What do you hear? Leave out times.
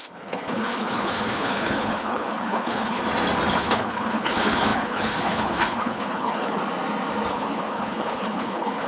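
Metal fabrication sounds in sequence: first an uneven stretch of noisy work.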